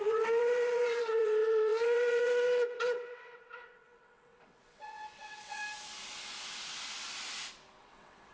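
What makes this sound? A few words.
steam locomotive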